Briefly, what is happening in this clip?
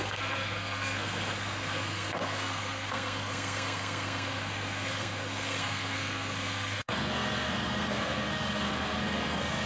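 Steady drone of a fire engine running close by.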